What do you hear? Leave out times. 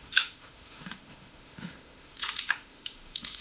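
Close-up chewing and biting of crisp lettuce: small wet mouth clicks.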